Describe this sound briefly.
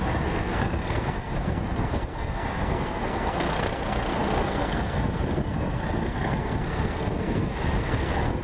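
Onboard sound of a Sodi racing kart's engine running hard around the track, its pitch rising and falling with the throttle through the corners.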